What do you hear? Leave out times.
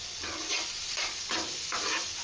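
A steel spoon stirring and scraping mutton pieces, onions and spice powders around a non-stick frying pan, in about a dozen irregular scrapes and clinks, over a faint sizzle of frying.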